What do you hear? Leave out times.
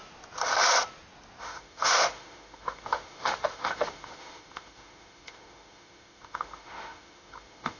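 The chain of a Sterwins petrol chainsaw is being pulled along its bar by hand while its tension is set.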